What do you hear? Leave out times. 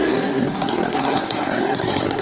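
Two-stroke chainsaw: a few short sputters.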